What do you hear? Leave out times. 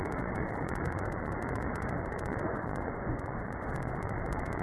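Tsunami floodwater rushing.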